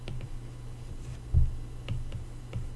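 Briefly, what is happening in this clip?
Stylus tapping and scratching on an iPad's glass screen during handwriting: a string of small irregular clicks.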